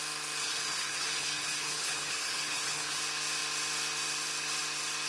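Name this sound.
diesel engine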